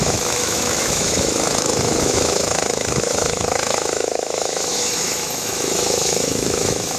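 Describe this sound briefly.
Eurocopter EC135-family twin-turbine helicopter with a fenestron tail rotor, hovering low and turning in place: a steady rotor and turbine din with a high whine. Irregular low gusts of rotor downwash buffet the microphone.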